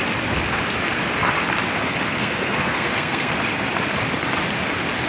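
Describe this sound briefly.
Active landslide: a steady rushing noise of rock and debris pouring down the mountainside, with a few scattered clacks of stones striking.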